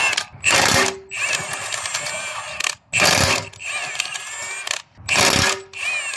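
Milwaukee cordless impact wrench hammering on a rusted rear hub nut in three short, loud bursts, with the tool's motor running more quietly between them.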